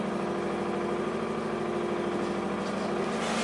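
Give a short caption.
Steady low hum in the room.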